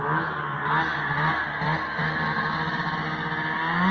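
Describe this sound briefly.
Arctic Cat 550 / Polaris ATV engine running as the quad drives.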